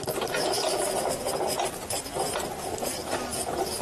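Sizzix Big Shot die-cutting machine cranked by hand, a cutting-plate sandwich with a metal die feeding through its rollers: a run of faint, irregular clicks and creaks.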